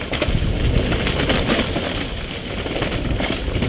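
Mountain bike riding fast down a dirt singletrack, heard from a helmet-mounted camera: tyres rolling over rough ground and the bike rattling over bumps in a dense run of clicks, with wind rumbling on the microphone.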